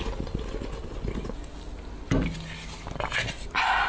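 Broth being drunk straight from a tipped-up bowl. About two and a half seconds in comes a sharp knock with a short ring, as the bowl is set back down on the table, followed by slurping from a spoon near the end.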